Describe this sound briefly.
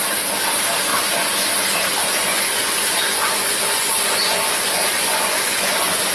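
Reef aquarium's circulating water running steadily, a constant rushing and trickling over a faint, steady pump hum.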